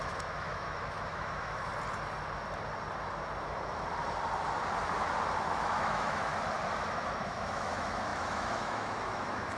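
Intermodal freight train's container cars rolling past, a steady rush of wheels on rail that swells a little about four and a half seconds in. A single sharp click comes right at the end.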